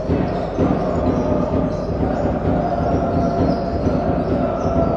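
Indoor basketball game: a ball bouncing on the hardwood court over steady noise of the hall.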